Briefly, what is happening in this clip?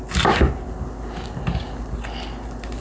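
Chef's knife cutting a red bell pepper on a bamboo cutting board.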